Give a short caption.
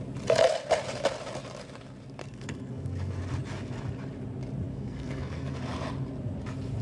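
Ice cubes scooped with a plastic ice scoop and tipped into tall plastic cups, clattering and scraping.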